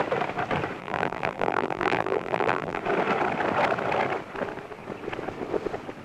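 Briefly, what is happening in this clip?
Horse-drawn coach racing off at a gallop: a dense clatter of hooves and rattling wheels that starts suddenly, stays loud.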